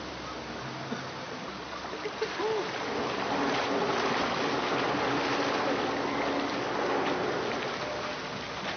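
Swimming-pool water splashing and lapping close to the microphone as people swim, swelling louder from about three and a half to seven and a half seconds in.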